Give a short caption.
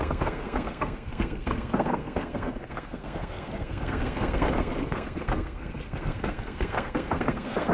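Mountain bike on thick downhill tyres descending a rough, rocky dirt trail: continuous rattling and clattering with many sharp knocks as the bike is bumped about, over a steady rumble of tyres on the dirt.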